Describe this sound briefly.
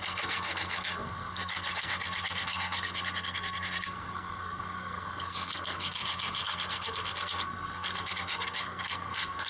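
Hand sanding of a propeller blade.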